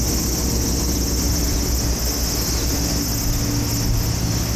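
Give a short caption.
A steady, shrill chorus of insects buzzing, with a low rumble underneath.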